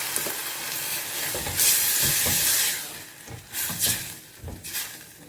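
Tomato sauce sizzling over fried garlic in a stainless steel saucepan on a gas burner: a steady hiss that swells about two seconds in, then dies down. After that, a silicone spatula stirs the sauce with a few short scrapes against the pot.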